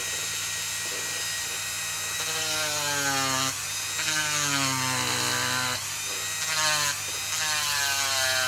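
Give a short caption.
Dremel rotary tool with a small cut-off disc running and cutting into a wooden lure body to mark the gills and mouth.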